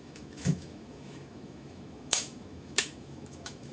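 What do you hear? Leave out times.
Eggs being cracked on a glass mixing bowl.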